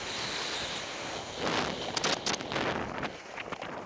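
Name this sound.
wind noise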